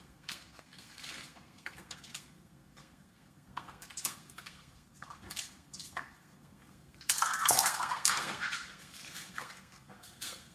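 Light plastic stacking cups clattering as a cockatoo knocks over a tower of them: scattered light clicks and taps, then a loud tumbling clatter for about a second and a half, starting about seven seconds in.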